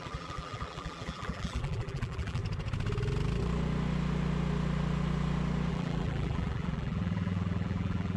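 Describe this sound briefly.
Kohler Command engine of a riding mower running just after starting on a newly fitted replacement carburetor. It runs steadily.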